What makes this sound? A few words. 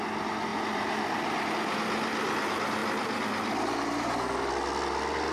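truck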